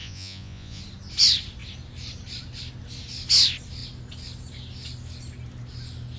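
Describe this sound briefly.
European starlings at a ground feeding spot, calling with many short high chirps.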